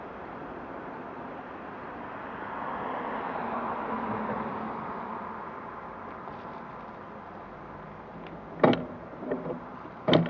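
Road traffic noise, with a car passing about three to five seconds in. Near the end come a few sharp knocks, two of them loud, about a second and a half apart.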